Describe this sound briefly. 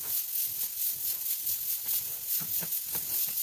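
Pressure cooker of peas letting off steam in quick, steady, rhythmic hissing puffs. Now and then a knife knocks on a plastic cutting board.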